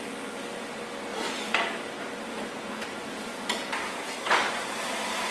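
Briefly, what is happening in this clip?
A metal ladle knocking and clinking against the rim of a stainless-steel soy-milk cooking pot, several sharp irregular strikes, while foam is skimmed off soy milk near the boil. Underneath runs a steady mechanical hum from the automatic cooker with its stirring paddle.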